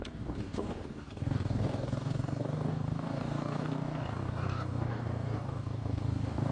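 Motorbike engine running under way, with wind buffeting the microphone at first. About one and a half seconds in, the engine note comes up louder and steady. It drops in pitch around four seconds in and rises again near the end.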